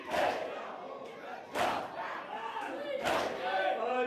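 Crowd of men doing matam, striking their chests in unison about every second and a half, with the crowd's voices chanting and calling out along with a noha.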